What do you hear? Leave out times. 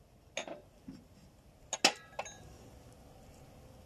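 Ladle clinking against a metal cooking pot as thick stew is served into a bowl: a few short knocks.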